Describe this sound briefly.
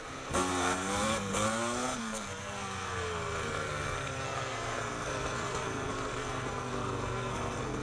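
Trail motorcycle engines running steadily.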